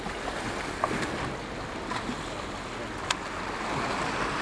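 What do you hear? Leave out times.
Surf washing against jetty rocks, a steady rushing noise.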